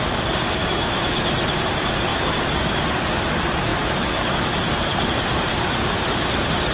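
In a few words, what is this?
ambience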